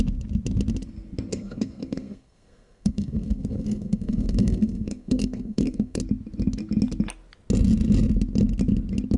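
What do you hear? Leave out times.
Long fingernails scratching the metal mesh grille of a silver condenser microphone right at the capsule.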